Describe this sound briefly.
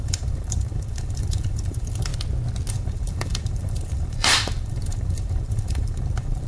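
Wood logs burning in a fireplace: a faint steady crackle over a low rumble, broken by sharp pops.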